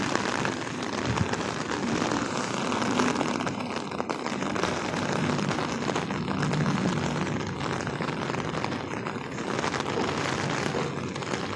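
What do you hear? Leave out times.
Heavy torrential rain pouring steadily onto a paved street, sidewalk and lawn.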